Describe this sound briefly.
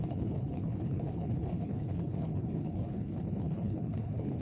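Steady, loud cabin rumble of a Boeing 777-300 rolling on the ground after landing: the jet engines running low and the wheels on the pavement, heard from a window seat over the wing.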